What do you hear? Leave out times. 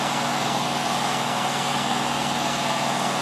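Richpeace 12-head flat embroidery machine running, its heads stitching together in a loud, steady mechanical hum.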